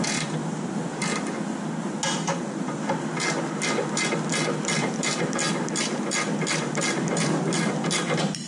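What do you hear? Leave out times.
Ratcheting wrench clicking in quick, even strokes as a nut at the lower ball joint is backed off.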